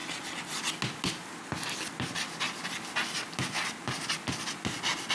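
Chalk writing on a blackboard: a string of sharp taps as the chalk strikes the board at uneven intervals, with faint scratching of the chalk between them.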